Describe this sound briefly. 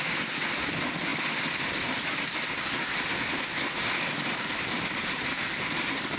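Snow bob, a small plastic seat-sled, sliding fast down a packed snow track: a steady hissing scrape of the sled on the snow, unbroken throughout.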